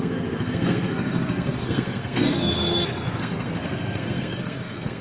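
A motor vehicle engine running steadily close by, easing off after a few seconds. About two and a half seconds in there is a knock followed by a short ringing tone.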